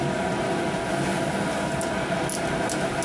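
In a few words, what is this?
ratchet wrench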